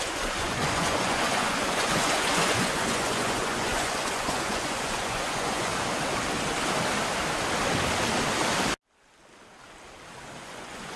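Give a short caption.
Ocean surf.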